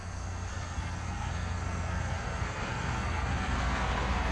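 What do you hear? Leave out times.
A motor vehicle going by.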